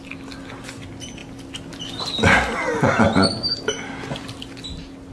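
Capuchin monkey giving a few short high squeaks and chirps, with some clicks, while eating, bunched together about two and a half to three and a half seconds in.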